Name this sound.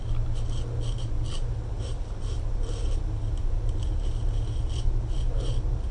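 knife shaving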